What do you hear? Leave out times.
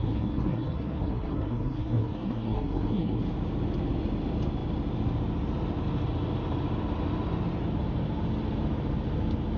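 Steady road and engine noise inside a car's cabin while cruising on a wet, snowy highway. The drone holds even throughout.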